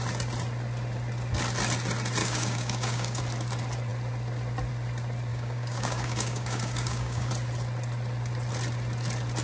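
Plastic produce bag crinkling in bursts as broccoli florets are pulled out of it and dropped into a hot wok, over a steady low hum.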